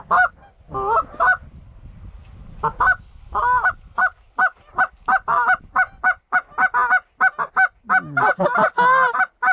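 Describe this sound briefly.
Canada goose honks.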